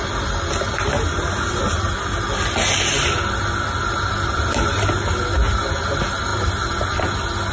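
A metal spoon gives a few light clicks against a stainless steel pot and there is a short rustle as flour is spooned into milk, over a steady faint hiss.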